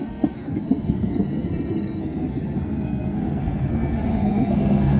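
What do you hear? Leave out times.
Class 755 bi-mode train drawing into the platform.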